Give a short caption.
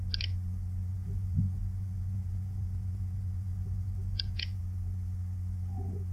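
Steady low electrical hum.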